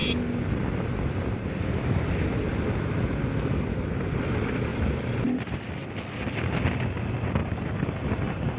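Wind buffeting the microphone over the steady running of a modified Bajaj Pulsar RS200's single-cylinder engine and exhaust while riding along at speed.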